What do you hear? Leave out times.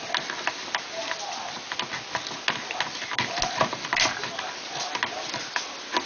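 Victorinox Swiss Army knife's lever can opener punching and prying its way around the rim of a tin can.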